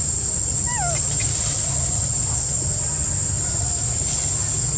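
Steady, high-pitched drone of insects in the forest undergrowth, with one short, falling chirp about a second in.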